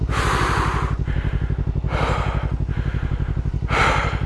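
Adventure motorcycle engine idling with a steady, even pulse, while the rider breathes out hard three times, in loud, noisy breaths.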